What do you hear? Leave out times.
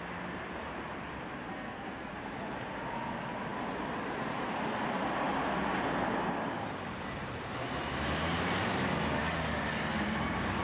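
Electric trams and street traffic.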